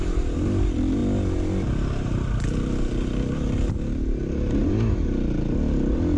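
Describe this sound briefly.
KTM EXC-F 350's single-cylinder four-stroke engine under ride load, its pitch rising and falling constantly as the throttle is worked over rough dirt trail.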